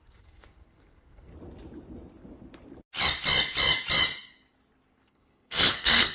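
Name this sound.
parrot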